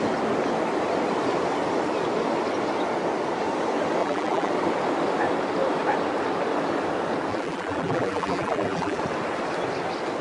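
Steady rushing of churned water in the canal trough of an aqueduct.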